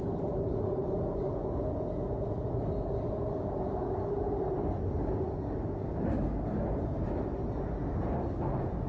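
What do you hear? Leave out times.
Cabin noise of a CRRC Sifang Type B metro train running at speed on an elevated line.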